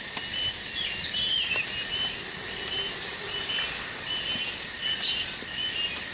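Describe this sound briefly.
Outdoor field ambience of insects calling, a steady high-pitched buzz with a repeating chirp over it, and scattered bird chirps, with a few faint taps.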